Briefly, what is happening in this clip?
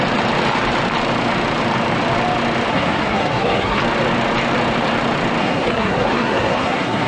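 Steady city street noise with traffic.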